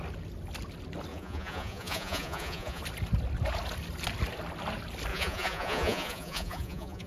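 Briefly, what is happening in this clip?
Water splashing from a front-crawl swimmer's arm strokes and kicks in a pool, irregular and growing busier as the swimmer comes closer.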